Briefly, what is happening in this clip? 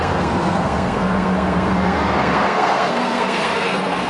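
Street traffic: cars passing, with a low engine hum.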